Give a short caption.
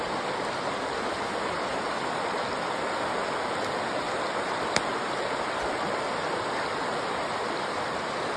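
A rocky stream running with a steady rush of water.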